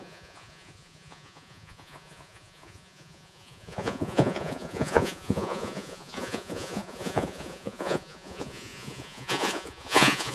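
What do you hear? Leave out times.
Hurried rummaging through a cluttered desk drawer.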